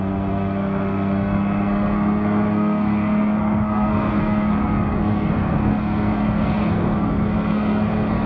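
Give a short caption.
Police airboat's engine and caged air propeller running steadily as it crosses thin lake ice, a loud pitched drone.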